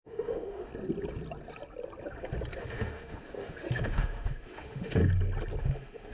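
Water heard through an underwater camera: muffled sloshing and bubbling as swimmers kick beside it, with low thumps, the loudest about five seconds in.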